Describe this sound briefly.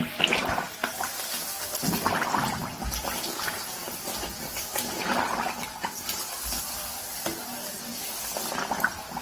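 Moong dal kachori dough disc deep-frying in hot oil, the oil sizzling and crackling.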